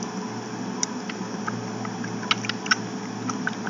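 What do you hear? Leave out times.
Kittens suckling from a milk feeding bottle: faint, irregular little clicks and smacks throughout, over a faint steady hum.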